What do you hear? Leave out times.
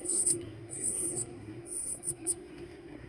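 Northern cardinal nestlings begging at the nest.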